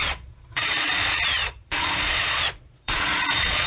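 Cordless drill boring small 3.5 mm holes through a plastic project box at slow speed. It runs in four short bursts, each cut off sharply.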